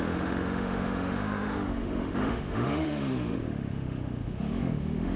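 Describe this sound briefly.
Yamaha YZ450F motocross bike's four-stroke single-cylinder engine revving up hard and backing off again and again while riding a dirt track, with wind rushing over the microphone at the rider's helmet.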